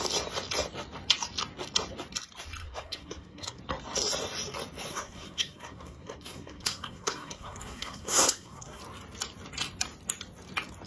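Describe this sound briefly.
Close-miked eating: chewing and slurping rice noodles in spicy soup.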